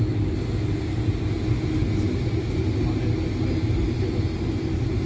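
Cabin noise of a Boeing 757-300 taxiing after landing: a steady rumble with a low hum from its Rolls-Royce engines at idle, heard through the cabin wall over the wing.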